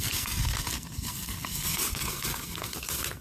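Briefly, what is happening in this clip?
Crinkling and rustling of something being handled, with many quick irregular clicks.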